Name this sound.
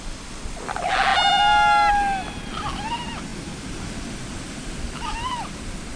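animal calls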